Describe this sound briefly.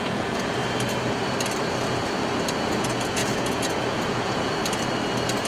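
Steady cockpit noise of a Boeing 737-200 on short final: the even rush of airflow and its Pratt & Whitney JT8D engines, with a steady high whine and many faint ticks over it.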